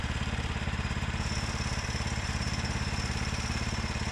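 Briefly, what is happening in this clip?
Petrol engine of a portable bandsaw mill running steadily.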